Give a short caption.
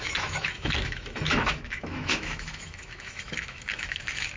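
Keys jangling and clicking in the locks of a metal mesh screen door and a wooden front door as they are unlocked and opened.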